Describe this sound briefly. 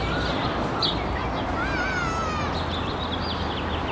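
Small birds chirping and calling: short whistled notes that glide up and down.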